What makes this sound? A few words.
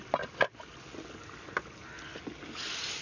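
stirring spoon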